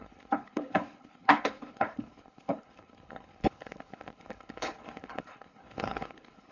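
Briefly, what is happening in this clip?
Kitchen knife knocking on a wooden cutting board while cutting soft warabi mochi: a run of irregular knocks and taps.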